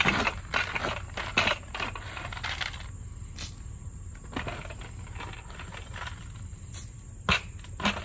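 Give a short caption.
Irregular crunching and rustling of shelled corn bait scattered by hand from a bucket onto sandy ground, mixed with footsteps and brush rustling. Two sharp knocks stand out.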